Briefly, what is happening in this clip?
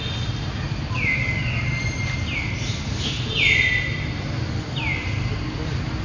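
A bird calling over and over.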